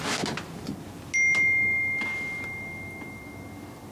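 Phone text-message notification chime: a single bright ding about a second in that rings on and fades slowly. It is preceded by a few faint clicks.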